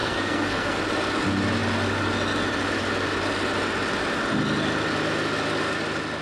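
Coffee roaster's cooling tray running, its fan and stirring arms making a steady rushing noise as they turn the freshly roasted beans, over a low droning tone that shifts twice. It all fades out near the end.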